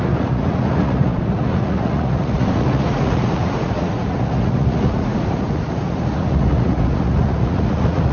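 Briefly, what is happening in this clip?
Strong wind buffeting the microphone over breaking Atlantic surf.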